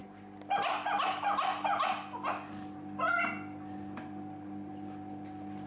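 Rubber squeaky dog toy ball squeezed in quick succession, a run of about eight short squeaks over less than two seconds, then one more after a pause. A steady low hum underneath.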